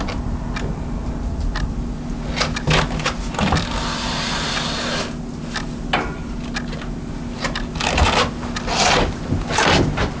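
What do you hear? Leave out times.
A window being opened by hand.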